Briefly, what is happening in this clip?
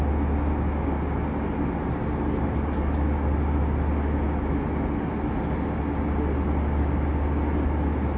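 Steady drone of a jet airliner cabin in cruise, heard from a window seat beside the wing-mounted turbofan engine: a strong low hum under a rushing airflow noise.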